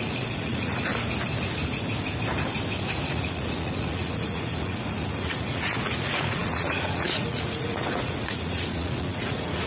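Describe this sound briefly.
A steady high insect chorus of night crickets.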